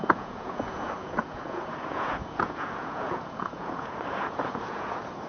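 Footsteps of a hiker climbing mossy stone steps and walking on a dirt trail: irregular scuffs and knocks of shoes on stone and earth over a faint steady background hiss.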